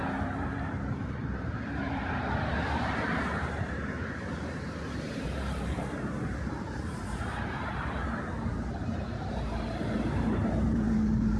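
Steady road traffic noise, with a vehicle engine passing closer and louder near the end.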